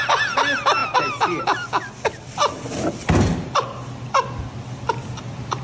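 A person laughing in quick bursts that thin out into scattered chuckles, with one sharp knock about three seconds in.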